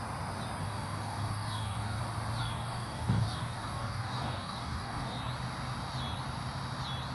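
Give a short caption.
Outdoor ambience: a steady low hum and a soft hiss.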